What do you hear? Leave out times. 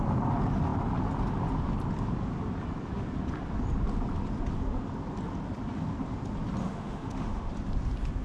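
A car driving slowly past close by on a cobbled street.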